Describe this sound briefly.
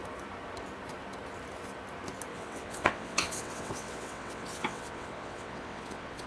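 Designer paper being folded by hand and its creases scraped flat with a bone folder.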